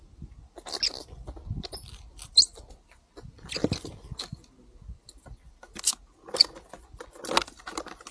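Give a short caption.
Ground squirrels crunching and chewing crisp wafer biscuits, an irregular run of sharp crunches and clicks.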